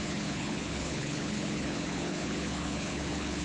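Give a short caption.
Steady mechanical hum with a constant tone over an even hiss, unchanging throughout.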